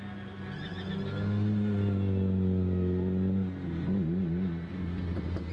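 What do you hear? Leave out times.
Engines of several rally and race cars running as they drive up the course in a line, with a steady low engine note throughout.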